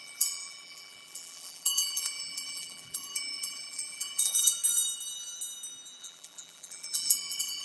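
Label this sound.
goat bell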